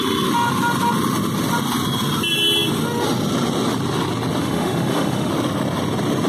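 Motorcycle engine running as the bike creeps through dense traffic, with short horn toots from the surrounding vehicles near the start and again about two seconds in.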